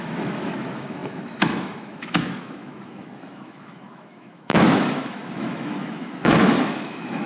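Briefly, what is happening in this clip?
Aerial firework shells bursting overhead.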